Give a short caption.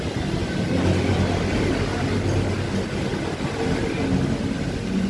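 Steady rumble of road traffic passing outside.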